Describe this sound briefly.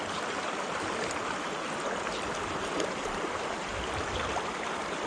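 Shallow creek riffle: water running steadily over stones, a continuous rushing wash.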